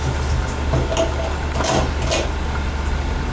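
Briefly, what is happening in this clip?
Laptop keyboard keys tapped by a small child.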